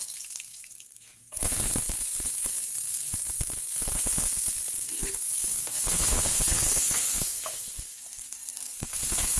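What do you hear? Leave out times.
Chopped garlic and onions sizzling in hot oil in a pan, with a metal spoon stirring and clicking against the pan.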